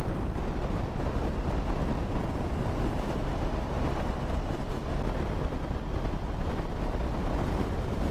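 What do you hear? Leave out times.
Steady, heavy wind rumble on the microphone of a Honda CBR650R motorcycle being ridden at road speed, with vehicle noise mixed in underneath.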